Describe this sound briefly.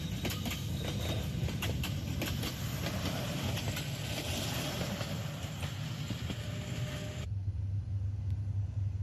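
Passenger train coaches passing close by: steel wheels running on the rail, a dense noise full of sharp knocks.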